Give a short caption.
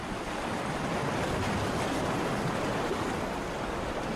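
Sea water rushing.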